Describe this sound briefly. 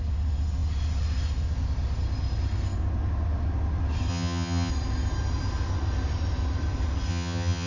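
Norfolk Southern freight train approaching slowly behind an ES44DC, an AC44C6M and a Dash 9-44CW diesel locomotive.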